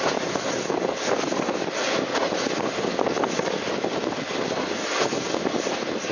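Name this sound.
train horn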